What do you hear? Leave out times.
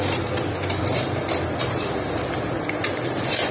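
Small boning knife cutting and scraping along a rack of ribs.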